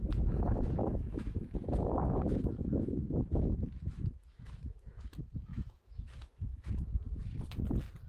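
Wind buffeting a phone's microphone, with footsteps on dry dirt and gravel; the wind eases about halfway through.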